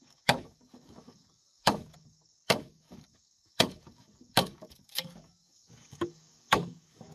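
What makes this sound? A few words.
tool strikes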